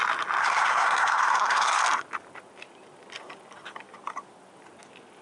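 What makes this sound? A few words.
plastic tray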